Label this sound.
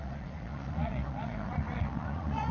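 shouting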